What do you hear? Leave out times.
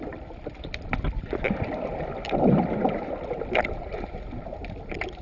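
Underwater sound picked up by a GoPro Hero2 in its waterproof housing.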